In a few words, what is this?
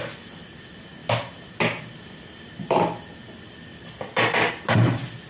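whisk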